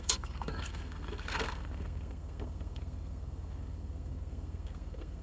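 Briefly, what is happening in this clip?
Steady low hum of a car idling, heard from inside the cabin.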